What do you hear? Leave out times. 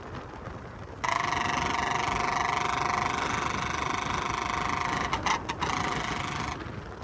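Royal Enfield Bullet single-cylinder engine running while riding, its pitch stepping up and down with throttle and gear changes.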